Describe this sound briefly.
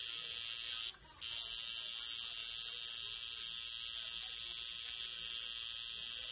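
A small electric motor appliance running with a steady high whirr.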